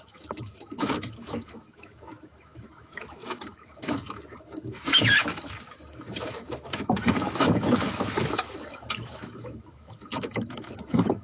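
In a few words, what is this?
boat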